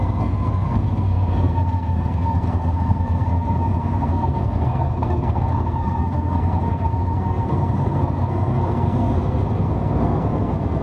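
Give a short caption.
Dirt track race car engine running at steady, unchanging revs, heard from inside the car's cockpit.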